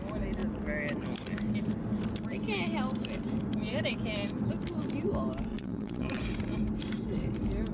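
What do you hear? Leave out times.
Car cabin noise: a steady hum of engine and road under way, with a person's voice talking on and off over it.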